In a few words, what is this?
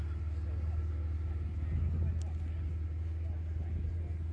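car engine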